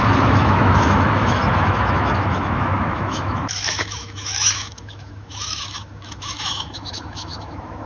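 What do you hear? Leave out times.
Small RC rock crawler working over granite: its rubber tyres scraping and rubbing on the rock, with many short clicks and scrapes.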